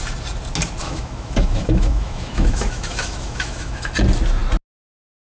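Light clicks and taps of pellet-stove control boards being handled and turned over, with a louder knock about four seconds in; the sound then cuts off suddenly to silence.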